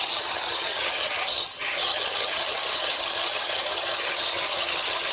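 Steady loud static hiss from a spirit box radio, with a brief high-pitched blip a little under two seconds in.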